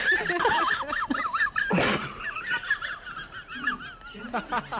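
High-pitched wavering laughter, with a sharp sneeze-like burst about two seconds in.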